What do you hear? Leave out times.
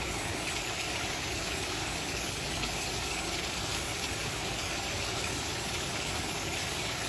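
Heavy rain pouring steadily, with runoff streaming off the edge of a roof that has no gutters.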